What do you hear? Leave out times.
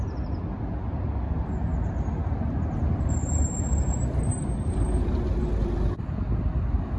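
2009 Scania OmniCity city bus driving past.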